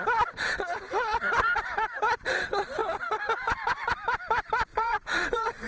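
Men laughing hard: high, wavering laughter in quick pulses, with gasps between.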